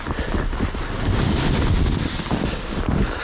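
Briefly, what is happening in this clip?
Wind buffeting the microphone with a steady low rumble and rushing hiss, as heard from a camera carried while skiing downhill.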